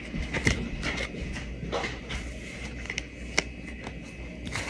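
Glossy trading cards handled and slid against one another: faint scattered clicks and soft rustles, with one sharper tick about three and a half seconds in, over a faint low hum.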